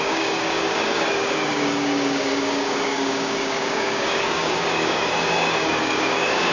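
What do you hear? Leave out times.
2000 Kenmore Progressive canister vacuum running steadily while its power nozzle is pushed over carpet. It has the Panasonic-built suction motor that makes this model sound odd for its line, a steady hum under a high whine that wavers slightly in pitch.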